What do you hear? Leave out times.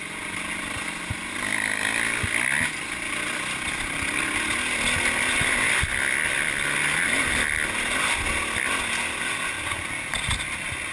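Dirt bike engine heard from on the bike while riding, its pitch rising and falling as the throttle opens and closes. Sharp knocks now and then from the bike hitting bumps on the trail.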